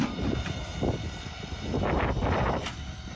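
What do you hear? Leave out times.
A piggyback forklift's engine running as it moves a portable shed, with repeated clanks and knocks over the low engine hum.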